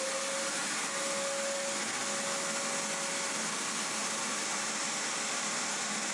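Heavy-duty canister shop vacuum running steadily as its floor nozzle sucks sand out of a carpet, with a faint steady whine in the first few seconds.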